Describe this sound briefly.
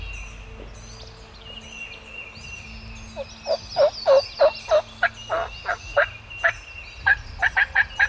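Wild turkeys gobbling: faint background birdsong for the first two-thirds.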